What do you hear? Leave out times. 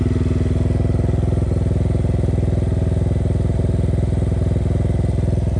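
Yamaha sport quad engine running steadily at an even pitch while riding along a dirt trail, heard from the rider's seat.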